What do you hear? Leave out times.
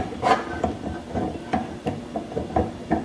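Hand screwdriver turning the old screws through a wooden drawer front into a new brushed nickel cabinet pull.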